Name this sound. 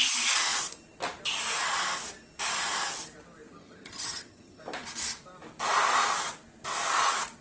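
airbrush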